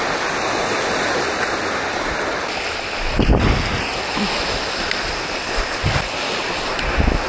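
Sea waves washing steadily onto a beach, with wind buffeting the microphone in a few low gusts, the strongest about three and a half seconds in.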